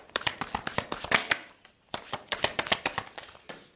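A deck of tarot cards being shuffled by hand: two runs of rapid papery card flicks with a brief pause about halfway through.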